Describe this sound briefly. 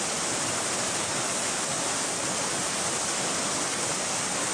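Steady rush of fast-flowing river water, an even hiss with nothing else standing out.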